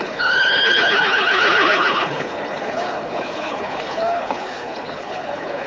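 A horse whinnying once, a loud quavering call of about two seconds starting just under half a second in, over a background murmur of voices.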